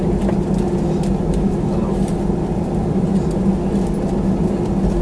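Cabin noise of an Airbus A320-family jet taxiing: a steady engine hum with two low held tones, and faint light ticks and rattles here and there.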